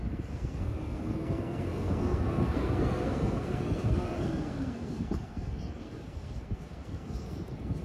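A vehicle passing by: its engine tone swells, then drops in pitch and fades as it goes past, over a low rumble of wind on the microphone.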